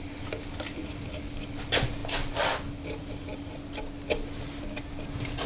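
Small palm carving tool cutting short strokes into a bowl's scorched wooden surface: faint scratchy cuts, three close together about one and a half seconds in and another near the end, with small ticks between. A steady low hum runs underneath.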